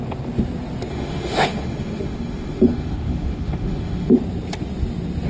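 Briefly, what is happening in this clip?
Electric trolling motor on a bass boat's bow humming low and steady.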